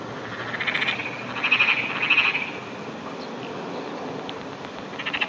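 Japanese wrinkled frog (tsuchigaeru) calling: trembling bouts of rapid pulses, a short one about half a second in, a longer, louder one from about one and a half to two and a half seconds in, and another near the end.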